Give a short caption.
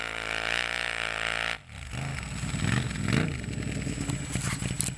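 Can-Am Renegade 800 XXC quad's V-twin engine revving up and down repeatedly under load in deep snow, holding high steady revs in between.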